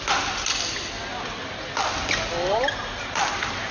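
A badminton rally: sharp cracks of rackets striking the shuttlecock, a quick pair at the start and then about one hit every second and a half, over the steady background of the hall.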